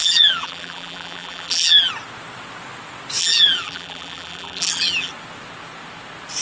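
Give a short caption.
Very young kitten meowing.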